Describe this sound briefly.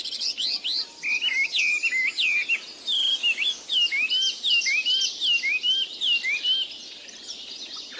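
Small birds chirping and twittering in chorus: many short, quick, up-and-down chirps overlapping one another.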